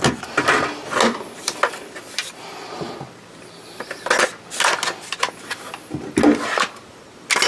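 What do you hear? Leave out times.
Parts of an FN PS90 clicking and clacking as it is reassembled: the trigger pack and barrel assembly are fitted back into the polymer frame, with parts knocking on the wooden table. The sharp clicks come at irregular intervals, with quieter stretches between.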